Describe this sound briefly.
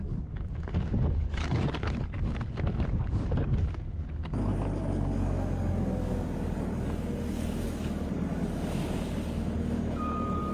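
Skid steer engine running steadily.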